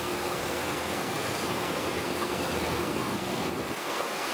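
Steady, loud rushing roar of aircraft and ground equipment running on an airport apron, with a faint steady hum under it. The deepest part of the roar falls away near the end.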